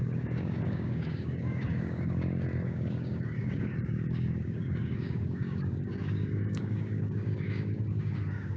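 A steady, low engine drone.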